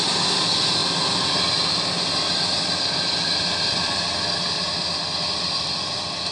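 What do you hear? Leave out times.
Kubota DC-93 rice combine harvester running while cutting and threshing: a steady diesel engine note with whirring machinery and a strong hiss on top.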